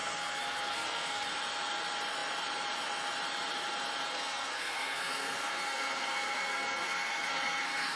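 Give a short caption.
Electric heat gun running steadily, a rush of air with a fan whine over it, blowing hot air onto heat-shrink tubing to shrink it around a wiring connector.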